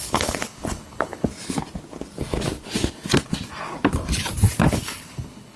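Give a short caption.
Water-damaged magazine pages, stiff and crinkly, being handled and turned by hand, crackling and rustling in irregular bursts with short quiet gaps.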